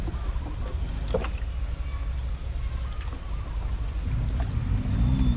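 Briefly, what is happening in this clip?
Scattered short bird calls over the low, steady rumble of a rowing boat moving on a canal.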